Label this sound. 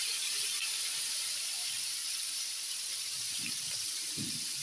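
frying food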